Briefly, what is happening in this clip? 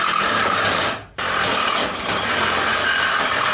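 Ryobi 18-volt cordless reciprocating saw running steadily as its blade cuts through thick steel pipe.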